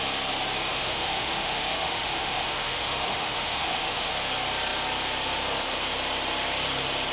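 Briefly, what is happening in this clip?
Portable generator engine running steadily: an even low hum under a constant hiss.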